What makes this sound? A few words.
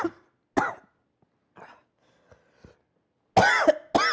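cough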